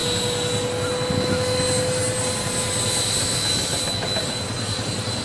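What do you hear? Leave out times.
A 64 mm eight-blade electric ducted fan on a brushless motor whining steadily as the RC model flies, over a wind noise hiss.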